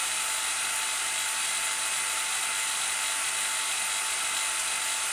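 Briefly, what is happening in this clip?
Electric vacuum pump running steadily with a high whine and hiss, holding vacuum on a resin-infusion bag.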